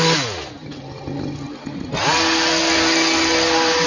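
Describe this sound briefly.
Petrol long-reach hedge trimmer's small two-stroke engine revved up in repeated bursts while cutting a beech hedge.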